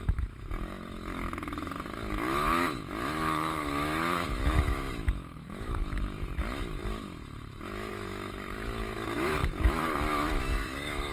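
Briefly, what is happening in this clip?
Pitpro pit bike's 150 cc single-cylinder engine being ridden hard, revving up and falling back over and over as the throttle is worked, with a low rumble of wind on the microphone underneath.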